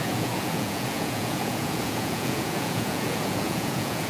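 Small waterfall pouring into a river pool: a steady, even rush of water.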